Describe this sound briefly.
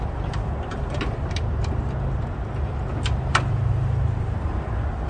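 Scattered sharp clicks and knocks of metal and plastic parts as a replacement radiator and its upper radiator support are test-fitted by hand into a Honda Civic's front end.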